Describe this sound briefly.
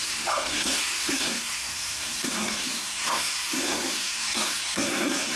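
Sponge gourd cubes frying in oil in a kadai, sizzling steadily.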